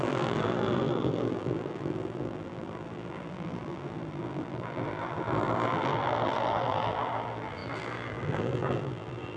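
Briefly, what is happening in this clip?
Motorbike riding through city streets: its engine running steadily under traffic and road noise.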